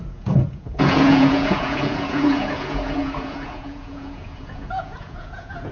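A newly fitted toilet cistern, fitted as a quiet model, flushing. A short knock comes about half a second in, then about a second in a sudden rush of water with a steady low hum under it, fading away over the next three seconds.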